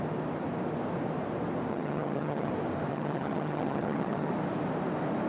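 Kintetsu 6020-series electric train pulling slowly into a station platform, a steady rumble and hiss of wheels and running gear.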